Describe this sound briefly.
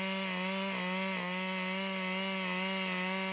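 Stihl MS 382 two-stroke chainsaw running at full throttle, ripping lengthwise along a squared log.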